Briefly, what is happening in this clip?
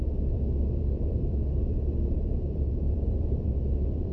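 Steady road and engine rumble heard inside a car cruising on a motorway, heaviest in the deep bass.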